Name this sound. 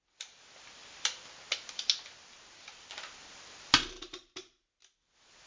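airsoft gun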